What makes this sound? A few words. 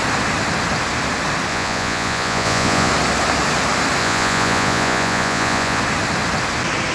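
ocean waves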